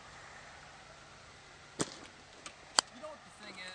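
A golf putter strikes the ball with one short sharp click about two seconds in, and a second sharp click follows a second later.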